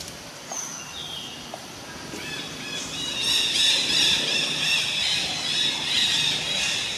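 Small birds chirping and twittering, a few single calls at first, then a busy run of short, repeated high chirps that gets louder about two and a half seconds in.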